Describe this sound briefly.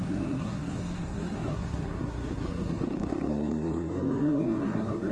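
2021 Yamaha YZ250F's 250cc four-stroke single-cylinder engine, freshly past break-in, under hard riding: it revs up and falls back again and again as the rider accelerates, shifts and rolls off the throttle.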